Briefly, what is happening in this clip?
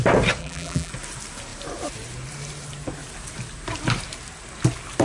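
Whole raw chicken being rubbed with spices and turned over on a wooden cutting board by hand: wet slaps and a few sharp knocks against the board.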